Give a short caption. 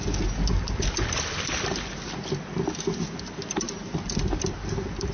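Sounds aboard a fishing kayak: scattered clicks, taps and knocks from handling the rod, reel and gear, over a low rumble of wind on the microphone that swells and fades several times.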